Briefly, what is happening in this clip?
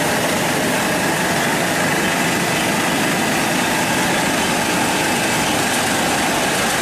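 Commercial bubble-type vegetable washing machine running: a steady, even noise of spray nozzles and churning water in the wash tank, with faint steady tones from its motors.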